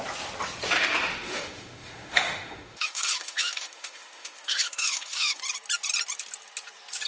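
Hand tools working on an engine in a small garage: a ratchet on the flywheel bolts and light metal clatter and handling noise. About two and a half seconds in, the sound switches abruptly to a thin, high, fast chatter with the bass gone.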